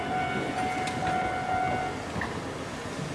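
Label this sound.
tram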